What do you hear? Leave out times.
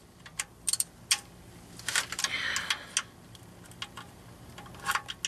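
Hand ratchet clicking in short bursts as it runs in the oil pan bolts on a Jeep 44RE automatic transmission, with rapid metallic clicks and brief rasping runs of the pawl. A low steady hum runs underneath.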